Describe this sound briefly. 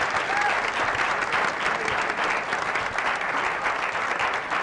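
Audience applauding.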